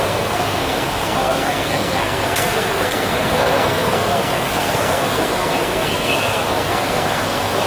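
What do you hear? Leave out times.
Indoor sports-hall ambience: a steady murmur of indistinct voices and room noise.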